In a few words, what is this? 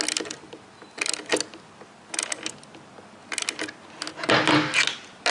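router lift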